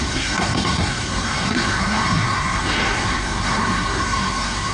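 Chili pepper colour sorting machine running: a steady mechanical hum with a high, steady whine, and a few sharp clicks in the first two seconds.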